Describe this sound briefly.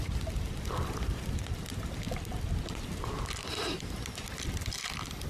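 Open wood fire crackling with frequent small sharp pops.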